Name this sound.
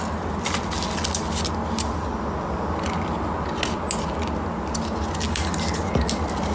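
scissors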